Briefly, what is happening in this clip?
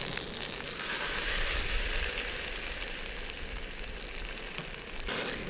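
Beef sizzling and spitting in a hot Trangia frying pan alongside onions, garlic and asparagus, with occasional clicks of metal tongs against the pan.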